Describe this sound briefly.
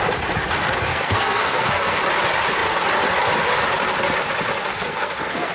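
Horse-drawn wagonette rolling over a gravel drive: wooden wheels grinding and rattling with the clatter of hooves, gradually fading.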